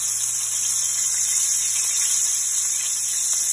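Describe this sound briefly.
Chicken pieces frying in hot oil in a skillet: a steady sizzle.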